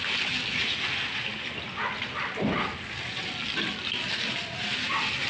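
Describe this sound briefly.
Gloved hands mixing a thick, wet purple halaya batter in a large aluminium wok, squeezing out lumps so they dissolve.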